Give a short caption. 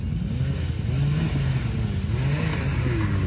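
Side-by-side UTV engine revving up and down again and again as it climbs a steep rock slope under load.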